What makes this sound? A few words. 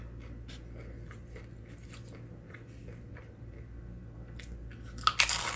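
chip crunch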